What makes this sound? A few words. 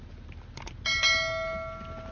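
metal strike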